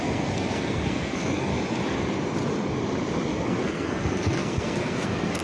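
Steady low rushing noise of wind buffeting the microphone outdoors.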